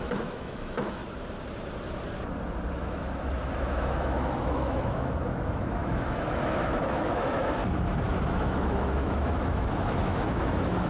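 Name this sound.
traffic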